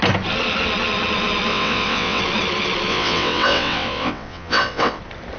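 A steady hiss for about three seconds, then a sharp metallic clank that rings briefly, followed by two lighter clinks a second later, from metal hardware being handled while a folding tent trailer is packed up.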